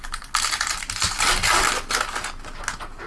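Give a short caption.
Trading cards and their foil packaging being handled by hand: a few light clicks of cards.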